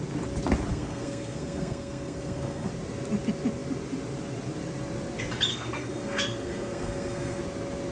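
Electric blower fan of an inflatable bounce house running steadily: a constant hum with a low rumble. Over it come a few soft thumps and a couple of short high squeaks about five and a half seconds in.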